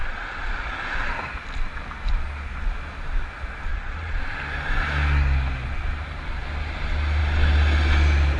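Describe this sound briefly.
Road traffic going by.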